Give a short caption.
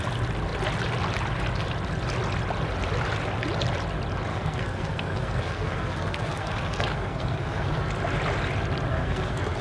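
Steady low rumble of a ship's engine running over the water, with a faint steady hum above it, and small irregular splashes of water lapping.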